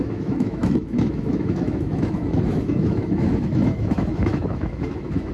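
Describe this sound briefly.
Moving train running steadily: a continuous low rumble with the wheels clicking over rail joints.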